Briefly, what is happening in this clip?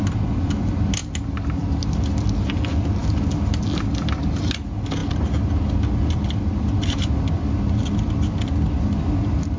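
Small screws being started and driven with a precision screwdriver into 3D-printed plastic trailer beams, with the plastic parts handled and shifted: scattered light clicks, ticks and scrapes over a steady low hum.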